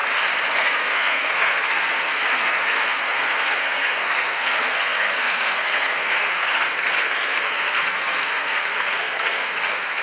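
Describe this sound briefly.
Many deputies applauding in a parliamentary chamber.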